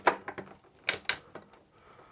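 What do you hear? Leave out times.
Hard plastic clacking and knocking as 3D-printed blaster parts are handled and the hopper is fitted on.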